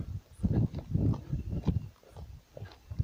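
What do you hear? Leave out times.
Handling noise from a handheld camera carried along on foot: irregular low thumps and light clicks.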